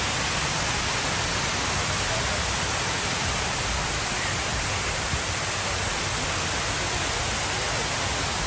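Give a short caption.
Water sheeting down the tall ribbed wall of the Gerald D. Hines Waterwall fountain and splashing onto the stepped base: a steady, loud rush of falling water.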